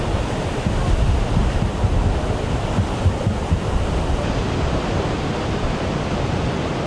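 Niagara Falls: the loud, steady rush of a huge volume of water going over the falls, with a deep rumble underneath.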